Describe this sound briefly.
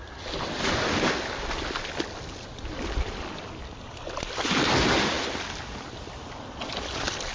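Ocean surf breaking and washing on a beach.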